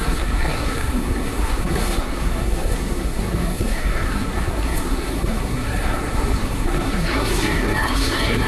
Minquan West Road - in the MRT Station